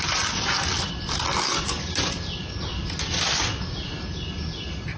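Aluminium foil crinkling and crackling in quick rustling bursts as it is peeled off a cake tin, stopping about three and a half seconds in.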